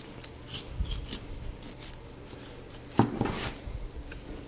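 Boning knife cutting and scraping along the bones of a beef strip loin as the bones are taken out: faint scattered clicks and scrapes, the loudest about three seconds in.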